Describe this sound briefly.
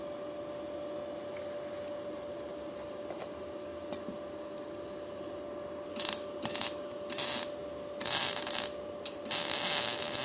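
Electric arc welder making short welds on a steel gate.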